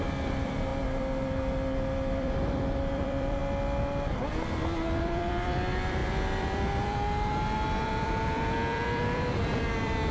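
Yamaha R6's inline-four engine under way, over heavy wind rush. The note holds nearly steady, breaks briefly about four seconds in, then climbs steadily as the bike accelerates for about five seconds and falls away near the end as the throttle eases.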